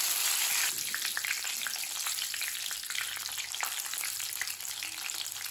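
Curry leaves and crushed garlic frying in hot oil in a wire strainer: a sudden loud burst of sizzling as they go into the oil just after the start, settling after about a second into a steady sizzle with many small pops.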